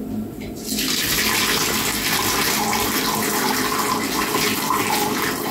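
Turmeric dye bath being poured through a sieve and straining cloth into a pot: a steady stream of liquid splashing, starting about half a second in.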